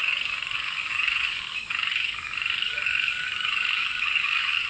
水上巷, 埔里鎮桃米里, Taiwan - Frogs chirping
Frogs chirping
Zoom H2n MS+XY
Puli Township, 水上巷28號, 7 June, 19:26